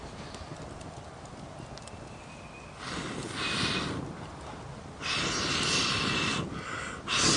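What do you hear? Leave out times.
A person blowing long, hard breaths through cupped hands onto embers to bring a small campfire up to flame.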